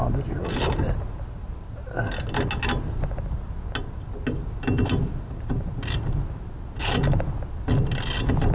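Ratchet wrench and socket clicking in short runs, about one stroke a second, turning a nut on an aluminium antenna tube.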